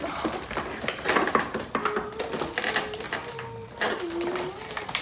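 Irregular light clicks and taps of small plastic slime pots and charms being picked up and set down on a tabletop.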